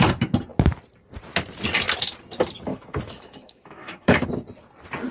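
Come-along hand winches being handled and set down: metal hooks and fittings clanking and rattling in an irregular run of sharp knocks.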